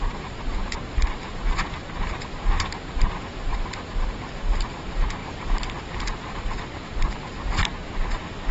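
Footsteps of someone walking along a packed gravel trail, about two steps a second, each step a soft low thump with a light crunch.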